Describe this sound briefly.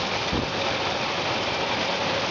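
A tractor engine running steadily under load, pulling a New Holland 658 round baler whose pickup and rollers are taking in hay, heard as a dense, unbroken rush of mechanical noise.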